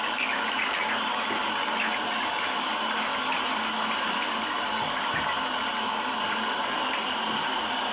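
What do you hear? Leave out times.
Water running steadily into a filled bathtub.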